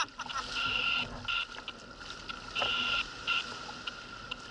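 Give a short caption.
Sea water sloshing and splashing against a sit-on-top kayak's hull as it is paddled through choppy water.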